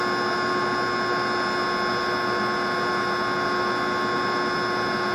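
Steady hum of a pump running, with a few fixed tones held at an unchanging level.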